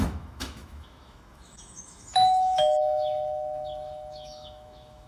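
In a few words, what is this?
doorbell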